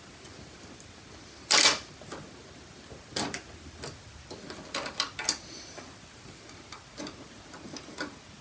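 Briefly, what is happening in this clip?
Irregular small clicks and light knocks of plastic Lego pieces being handled and pressed together.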